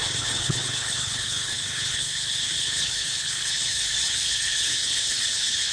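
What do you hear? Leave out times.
Steady insect chorus: a loud, continuous high-pitched buzz that holds without a break.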